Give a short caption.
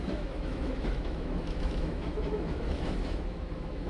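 Inside the cabin of a KiHa 47 diesel railcar under way: a steady rumble from the diesel engine and running gear, with the wheels clicking over the rails.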